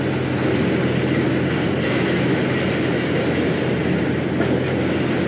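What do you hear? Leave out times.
Yanmar mini excavator's diesel engine running steadily while the machine digs soil.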